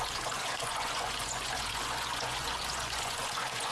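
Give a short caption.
Small bamboo fountain running: water trickling steadily from a bamboo spout onto pebbles in a bowl.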